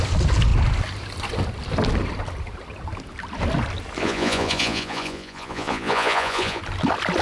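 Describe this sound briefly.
River water splashing and sloshing as a landing net is worked through the current around a hooked steelhead thrashing at the surface beside a drift boat.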